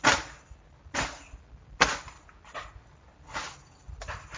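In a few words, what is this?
machete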